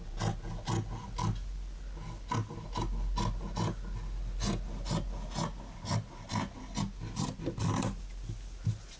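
Fabric scissors cutting a length of printed stretch-cotton cloth, a short crisp snip about twice a second, the strokes thinning out near the end.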